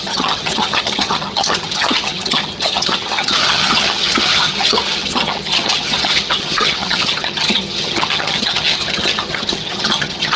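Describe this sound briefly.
Two huskies lapping a milky drink from one small bowl, a fast, continuous run of wet lapping strokes.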